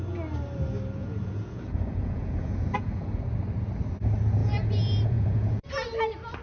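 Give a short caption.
Children's voices.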